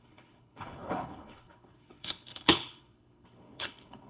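Dinner plates and aluminium beer cans set down on a wooden table, with cans being cracked open. There is a brief scrape about a second in, then several sharp clicks and knocks in the second half.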